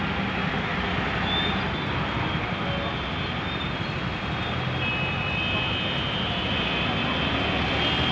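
Steady roadside din of traffic, with a city bus's engine running as it passes close by, and voices of a crowd mixed in.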